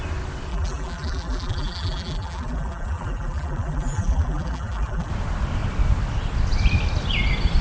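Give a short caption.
Small songbirds chirping and twittering in short bursts over outdoor ambience.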